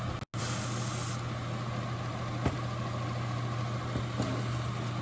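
Spray booth exhaust fan running with a steady hum, while an airbrush gives a short hiss of paint spray about half a second in and starts hissing again near the end. A light click about two and a half seconds in.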